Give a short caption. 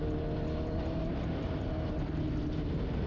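Motorcycle engine running at a steady pitch while being ridden, over a steady rush of wind noise.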